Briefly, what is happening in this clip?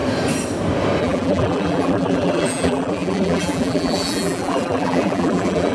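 Double-stack container freight cars rolling past on the rails: a loud, steady rumble of wheels on track, with irregular clicking and short bursts of high-pitched wheel squeal.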